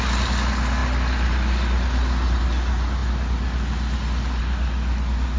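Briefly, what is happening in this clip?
Steady low hum of an idling engine, with a constant wash of outdoor noise over it.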